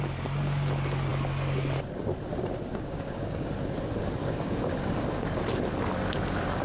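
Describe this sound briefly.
A 4x4 driving.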